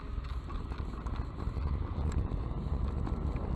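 Wind buffeting the microphone of a bicycle-mounted camera while riding, getting louder as the bike picks up speed, with road rumble from the tyres and a few faint clicks over bumps.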